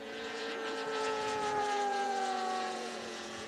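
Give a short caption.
The 250cc Moki five-cylinder radial engine of a large-scale RC P-47 Razorback, turning a four-bladed propeller, running in flight.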